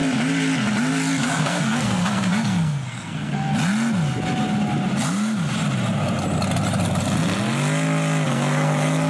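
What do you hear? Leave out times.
Mega truck engines at full throttle, revving up and down in quick swings, one swing after another.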